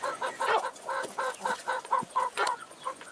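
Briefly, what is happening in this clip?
Domestic hens clucking.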